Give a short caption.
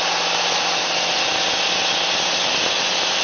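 Diesel engine of an MJ700D portable horizontal band sawmill running steadily and driving the band saw blade, with a steady high hiss over the engine note.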